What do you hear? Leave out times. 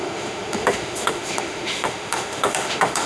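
A table tennis rally: the plastic ball clicking sharply off the rubber bats and the table.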